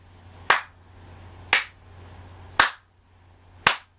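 Slow, single hand claps, four in all, evenly spaced about a second apart, over a faint low hum.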